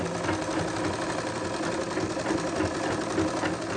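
Umbrella sewing machine running steadily and stitching cloth with a fast, even rhythm: a test seam run right after the bobbin-case thread tension was tightened.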